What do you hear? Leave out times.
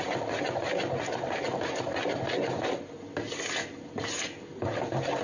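Thick pancake batter being stirred and beaten by hand in a plastic bowl.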